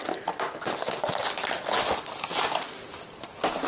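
Paper leaflets and a cardboard box being handled, a run of crisp crinkles and rustles that stops for a moment about three seconds in, then resumes briefly.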